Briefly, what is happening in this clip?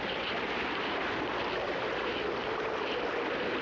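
Steady rush of sea surf and wind, swelling and easing a little, with a faint wavering whistle running through it.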